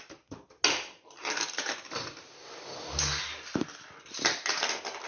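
Marbles running through a Gravitrax plastic marble run: rolling noise on the tracks with repeated sharp clicks and clacks as they hit rails and switches, and a short low thud about three seconds in.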